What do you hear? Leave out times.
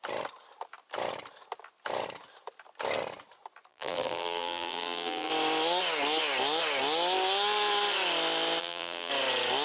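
Stihl Farm Boss two-stroke chainsaw being pull-started: several quick pulls of the starter cord.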